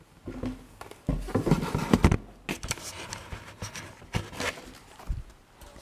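Handling noise: irregular knocks, thumps and rustles as a camera is set down and picked up again and a cardboard shipping box is handled, loudest about one and a half seconds in.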